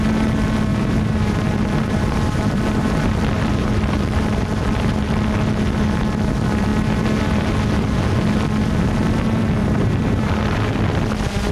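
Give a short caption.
DJI F550 hexacopter's six motors and propellers running with a steady hum, heard up close from a camera on its frame.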